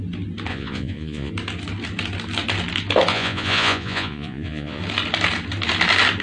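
Plastic snack packet crinkling and crackling as it is torn open and handled. There is a sharp click about two and a half seconds in, and a denser crackle near the end.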